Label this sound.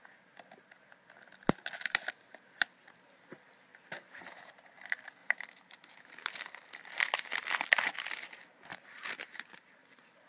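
shrink wrap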